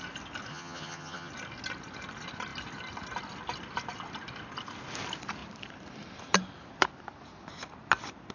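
Water trickling and dripping with small ticks, then three sharp clinks in the second half.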